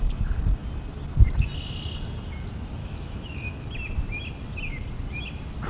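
Songbirds calling over and over with short chirping notes, over a steady low rumble. Two dull bumps sound, one near the start and one about one and a half seconds in.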